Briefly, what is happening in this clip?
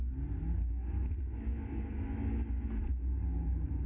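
Fiat Seicento rally car's four-cylinder engine, heard from inside the cabin, pulling hard under acceleration.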